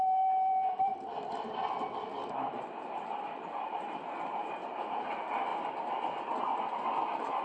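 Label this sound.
model train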